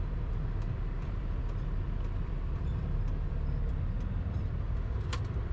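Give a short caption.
Cummins ISX diesel engine of a Kenworth W900L rumbling steadily, heard from inside the cab as the truck pulls away from a stop.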